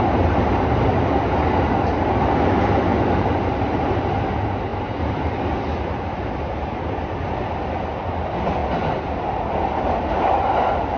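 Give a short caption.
Running noise heard inside a JR East E217 series commuter car travelling through an underground tunnel. It is a steady rumble of wheels on rail.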